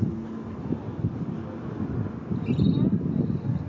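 Last acoustic guitar chord fading out in the first second, then a low, uneven street rumble, with a short high chirp about three seconds in.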